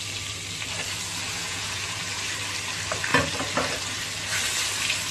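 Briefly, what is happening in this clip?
Minced meat and diced carrots sizzling as they fry in a pot, with a utensil stirring and scraping against the pot from time to time.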